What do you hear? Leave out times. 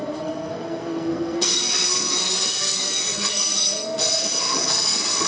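South West Trains Class 455 electric multiple unit moving through the station.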